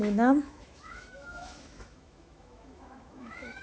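A woman's voice holding a drawn-out word that ends about half a second in, then faint short voices in the background, once about a second in and again near the end.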